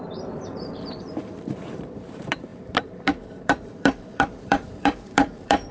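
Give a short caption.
A hammer beating a heated leaf shape cut from 3 mm steel plate on a wooden anvil block.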